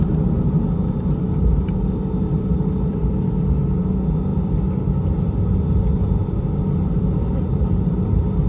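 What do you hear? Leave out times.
Cabin sound of an Airbus A320-216 with its CFM56 engines running as the jet taxis onto the runway: a steady low rumble with faint whining tones.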